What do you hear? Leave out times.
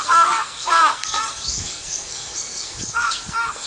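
Dawn birdsong.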